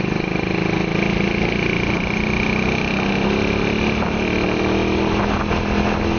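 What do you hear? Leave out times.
Motorcycle engine running under way, with wind and road rush over it.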